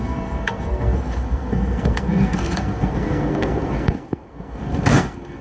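A door being shut: a sharp click a little past three and a half seconds in, then a heavier thud about a second later, the loudest sound here. Before the click a steady low hum runs underneath, and it drops away when the door closes.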